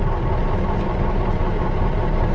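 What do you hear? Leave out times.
Mitsubishi Fuso Aero Bus KL-MS86MP coach's diesel engine running steadily at a low, even note.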